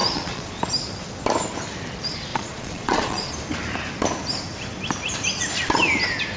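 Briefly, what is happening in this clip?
Tennis balls struck by rackets in a rally on a clay court.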